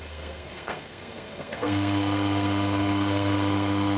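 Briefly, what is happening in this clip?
New capacitor-run wash motor of a washing machine switched on for a test run, giving an electric hum. There is a brief hum and a click first.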